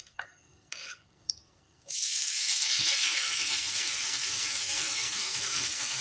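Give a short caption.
Thin rava dosa batter sizzling on a hot oiled dosa pan.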